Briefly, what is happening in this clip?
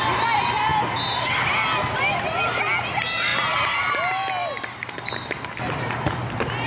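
Volleyball being played in a large hall: the ball struck in rallies, with players and spectators talking and calling out throughout.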